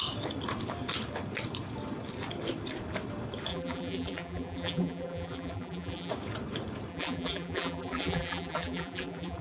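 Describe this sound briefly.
Close-miked eating: chewing with many short sharp clicks and smacks.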